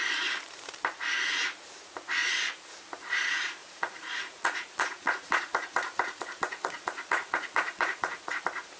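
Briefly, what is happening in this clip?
A coin scratching the coating off a paper scratch-off lottery ticket.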